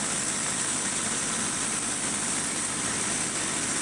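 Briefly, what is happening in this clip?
Portable bandsaw mill's gas engine running steadily under load as the band blade cuts through a white ash log, with a steady high hiss over the engine.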